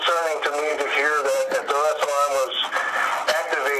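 A man talking over a phone line, his voice thin and narrow with no low end, speaking without a break.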